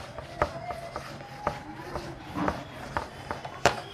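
A whiteboard duster being rubbed briskly across a whiteboard to erase it: scrubbing strokes with sharp knocks and clicks of the duster against the board, the loudest about three and a half seconds in.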